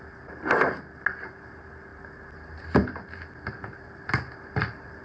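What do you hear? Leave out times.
Hands handling a makeup palette and a storage box with drawers and a clear plastic tray: scattered clicks and taps and a few short scrapes of plastic and metal, over a steady faint hum.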